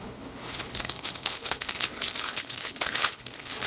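Crinkling and rustling of baseball cards and their packaging handled by hand, a dense run of small crackles starting about half a second in.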